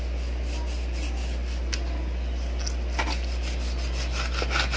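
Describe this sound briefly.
Kitchen knife cutting small limes in half on a wooden cutting board.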